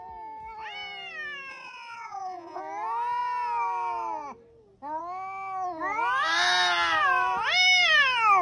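Cat yowling: a series of long, wavering caterwauls that rise and fall in pitch, with a short break about four and a half seconds in and the loudest call about six and a half seconds in. The warning yowl of a cat squaring off against another cat.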